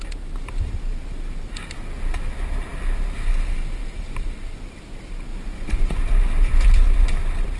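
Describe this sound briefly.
Downhill mountain bike riding over grass and rock, picked up by a helmet-mounted camera.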